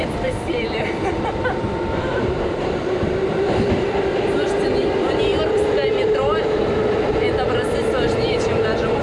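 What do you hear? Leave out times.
A New York City subway train running, heard from inside the car.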